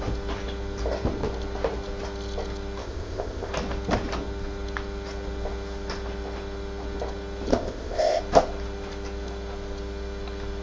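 Steady low electrical hum picked up by a laptop's built-in microphone, with a few faint knocks and rustles from things being handled, the clearest about three and a half seconds in and around seven and a half seconds in.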